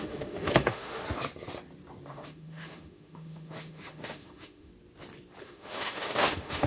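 Cardboard box and packaging being handled on a table: rustling and scraping with a sharp knock about half a second in, a quieter stretch in the middle, then more rustling near the end.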